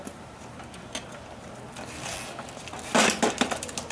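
Walk-behind rotary lawnmower being turned back over onto its wheels: a loud clatter about three seconds in as the deck and wheels land on block paving, followed by a few short rattles.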